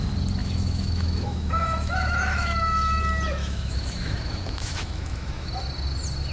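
A rooster crows once, starting about one and a half seconds in: a single drawn-out call of about two seconds that rises slightly and then breaks off. Underneath runs a steady low rumble, with a faint insect chirring.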